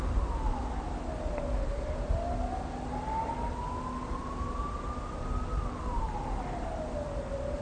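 Emergency-vehicle siren wailing: a single tone sliding down and then slowly back up, about one cycle every six seconds, over steady low rumbling noise.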